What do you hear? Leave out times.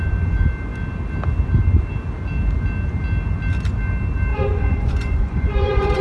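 Distant freight locomotive air horn approaching, sounding a chord in separate blasts.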